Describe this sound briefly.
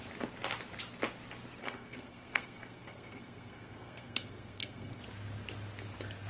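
Close-miked eating of crispy fried chicken.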